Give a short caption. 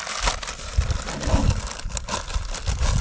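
Wind buffeting the microphone in uneven low gusts, with a light crinkle of packaging being handled.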